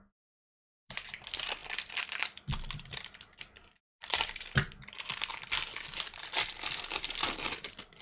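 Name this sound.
card pack wrapper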